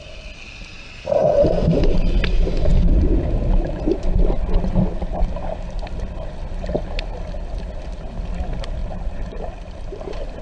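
Muffled underwater sound picked up through an action camera's waterproof housing: low rumbling water movement with bubbling and scattered clicks. It drops away suddenly near the end.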